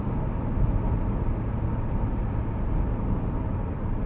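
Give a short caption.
Inside the cabin of a 1973 Mercedes-Benz 450SEL while it is driven at a steady pace: its 4.5-litre fuel-injected V8 runs steadily under continuous tyre and road noise.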